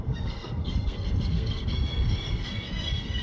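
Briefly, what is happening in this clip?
Osprey calling in long runs of rapid, high, whistled chirps, with short pauses between runs, over a steady low rumble.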